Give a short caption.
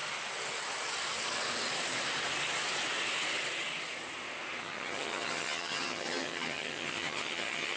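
American Flyer S-gauge model passenger train running on its track.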